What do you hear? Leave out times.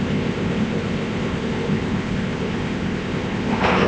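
Volvo demolition excavator's diesel engine running steadily while its grapple works through the wrecked building.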